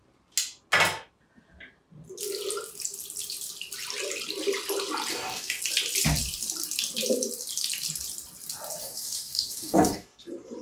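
Bathroom washbasin tap running with water splashing in the basin as someone washes under it. Two sharp knocks come about half a second in, the water starts about two seconds in and shuts off about nine and a half seconds in with a knock.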